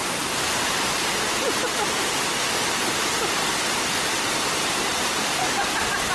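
Steady rush of water from a waterfall and its rocky creek: an even hiss spread across all pitches with no let-up. Brief faint voices or laughter cut through about one and a half seconds in and again near the end.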